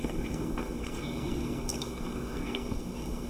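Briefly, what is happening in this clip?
Close-miked chewing and wet mouth sounds of people eating smoked mackerel and boiled potatoes, with scattered small clicks.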